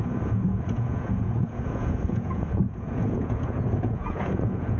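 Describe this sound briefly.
An M&W rotary hoe's steel-tined wheels clattering and clicking steadily as they roll through grass sod, poking aeration holes in the hay field, over the constant drone of the pulling tractor's engine.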